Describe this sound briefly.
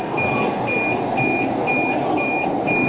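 Metro carriage door warning beeping.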